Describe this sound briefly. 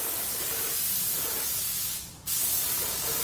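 Gravity-feed spray gun hissing as it sprays metallic flake gelcoat, in long passes broken by several short pauses.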